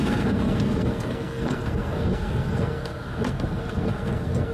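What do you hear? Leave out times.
Road noise inside a moving car with the windshield wipers running: a steady low rumble and faint hum.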